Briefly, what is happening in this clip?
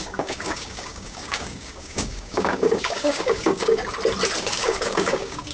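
Dishes being hand-washed: utensils scrubbed by hand, with a steady rubbing sound.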